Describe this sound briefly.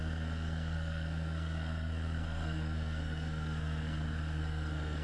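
Piper Colt's four-cylinder Lycoming O-235 engine and propeller running steadily in flight.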